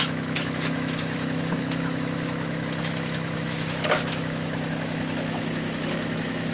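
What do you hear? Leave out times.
Yuchai YC15-7 mini excavator's diesel engine running at a steady speed while it digs, with short sharp knocks and clunks scattered through as the bucket and arm work a dirt pile.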